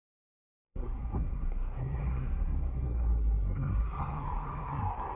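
Sound cuts in about a second in: the low rumble of a car's engine and road noise heard from inside the cabin, then from about four seconds in a car's tyres skidding for about a second and a half.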